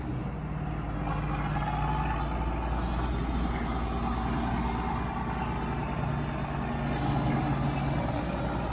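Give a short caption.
Heavy diesel engines of large forklifts running steadily while they hold up a tracked Caterpillar milling machine.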